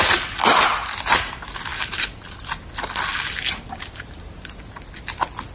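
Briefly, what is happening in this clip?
Foam-bead slime (floam) being pried out of a plastic butterfly-shaped tray and squeezed between the fingers, giving an irregular crackling and tearing sound.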